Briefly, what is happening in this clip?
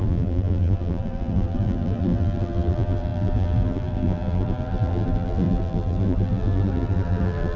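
Triumph Street Triple RS inline-three engine running at road speed under heavy wind noise on the microphone.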